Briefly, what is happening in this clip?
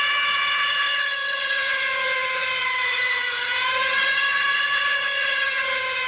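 Dremel rotary tool with a cutoff wheel running at high speed, cutting slots into stripped Phillips screw heads: a steady high whine with a gritty grinding hiss in three spells, the pitch sagging each time the wheel bites and recovering after.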